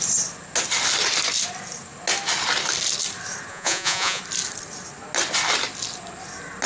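Granulated sugar tipped spoonful by spoonful into a dry nonstick pan: six short pattering rustles of grains landing on the metal, about one every one and a half seconds, each fading quickly.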